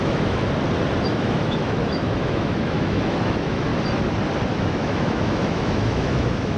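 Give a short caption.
Wind buffeting the microphone over the steady wash of small breaking surf on a beach.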